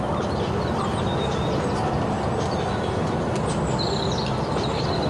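Birds chirping over a steady outdoor background hum, with faint hoofbeats of a horse on the sand arena growing clearer near the end.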